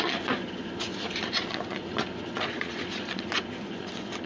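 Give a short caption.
Hands handling packaging.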